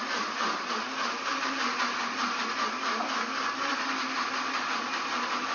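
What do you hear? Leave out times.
Countertop blender motor running steadily while it chops raw carrot pieces dry, with no liquid, grating them down; the jar is tilted and shaken to keep the carrot from jamming under the blades.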